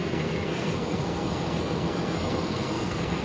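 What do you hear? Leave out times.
Boeing 737 jet engines running, a loud, steady noise that does not change.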